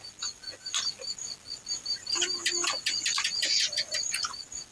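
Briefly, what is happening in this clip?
Close-up eating sounds from a mouthful of rice and fried greens eaten by hand: wet mouth smacks and chewing clicks.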